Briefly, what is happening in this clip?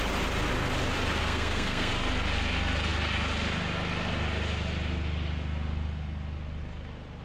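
Eurocopter EC135 P2 helicopter, with twin turboshaft engines and a ducted Fenestron tail rotor, flying low overhead.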